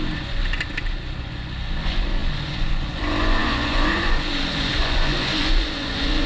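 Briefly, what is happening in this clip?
Motocross bike engine heard close up from an on-board camera while riding. The revs rise and fall again and again as the rider accelerates and shifts.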